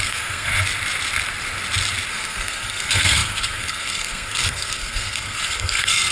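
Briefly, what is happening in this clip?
Blizzard wind buffeting a helmet-mounted camera's microphone: a steady hiss over a low rumble.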